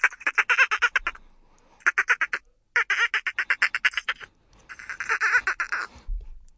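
Dolphins chittering: about five bouts of rapid pulsed squawks, each up to a second and a half long, with short pauses between them.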